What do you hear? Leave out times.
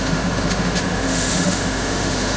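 Red felt-tip marker scratching across paper in short, repeated colouring strokes, over a steady electrical hum.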